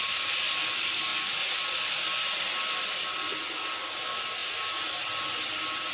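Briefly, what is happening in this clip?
Model electric trains running on the layout track: a steady rolling hiss of wheels on rail with a faint motor whine, slowly fading. A few sharp clicks sound over it.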